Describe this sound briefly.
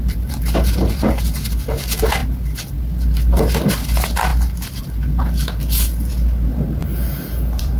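Paper peso banknotes rustling and crinkling as hands sort them and lay them out, with scattered small clicks and taps of handling. A low steady hum runs underneath.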